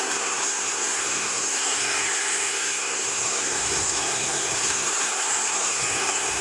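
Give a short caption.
Upright vacuum cleaner electric motor running flat out as a homemade leaf blower.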